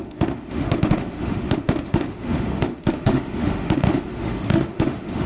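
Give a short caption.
Fireworks display.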